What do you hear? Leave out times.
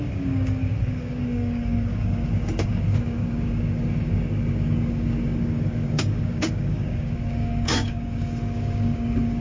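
Case Maxxum 140 tractor engine running steadily.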